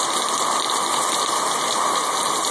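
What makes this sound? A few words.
rain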